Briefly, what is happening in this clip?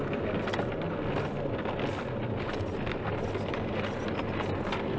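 A long model railway goods train rolling past on the layout's track: a steady rumble with many quick metallic clicks as its wagons' wheels run over rail joints and pointwork.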